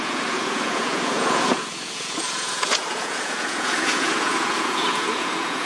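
Steady outdoor background noise, an even hiss-like hum. It drops briefly about two seconds in and has a couple of faint clicks near three seconds.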